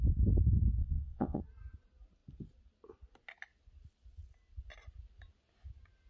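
A low, muffled rumble for about two seconds as a small porcelain bowl is handled over a water-filled enamel basin, with a knock partway through. Then a metal spoon clinks and scrapes against the inside of a porcelain jar in a string of light clicks as salt is scooped out.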